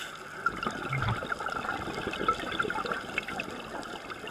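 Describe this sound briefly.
Scuba diver breathing through a regulator, heard underwater through a GoPro's waterproof housing.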